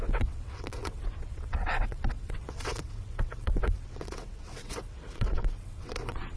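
Stylus working on a graphics tablet: scattered light taps and clicks and a few brief scratchy strokes, over a low steady hum.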